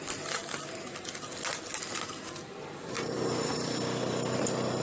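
Plastic cling film crinkling and crackling in short sharp clicks as it is pressed down around the rim of a steel bowl. About three seconds in the clicks give way to a steady low hum.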